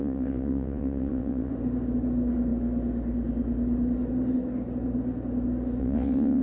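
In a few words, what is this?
hum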